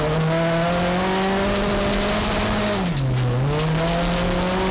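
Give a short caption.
Folkrace car engine heard from inside the cabin at racing speed, its revs climbing and falling over and over.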